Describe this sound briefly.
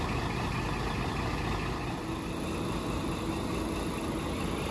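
Diesel engines of fire trucks idling steadily.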